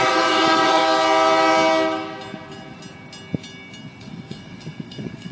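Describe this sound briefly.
Lake State Railway diesel locomotive's multi-chime air horn sounding three blasts, the last the longest, as the train approaches on a street-running track.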